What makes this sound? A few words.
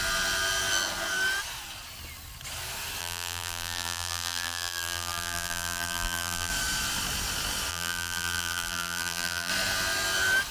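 angle grinder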